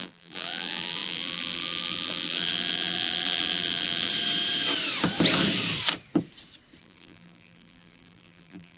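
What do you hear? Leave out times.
Cordless drill boring a hole through a plastic kayak deck.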